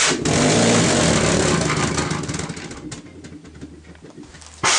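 Homemade jam-jar pulse jet burning methylated spirit, running with a rapid popping as the flame reignites several times a second. It starts abruptly and fades over a few seconds, then surges loud again near the end.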